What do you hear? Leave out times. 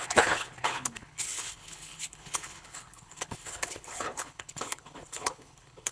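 Scattered clicks and rustling from close handling, with a few short vocal sounds from small children.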